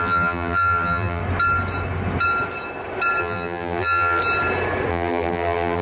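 A bell rings with quick, even strikes, about two to three a second, and stops about four and a half seconds in, over the steady rumble of a small narrow-gauge tourist train rolling along.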